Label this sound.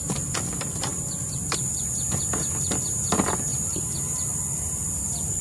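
insects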